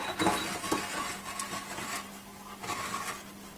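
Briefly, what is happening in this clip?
Sheet metal panel being slid, scraped and knocked against the steel of a bench-mounted sheet metal brake while it is set in and clamped.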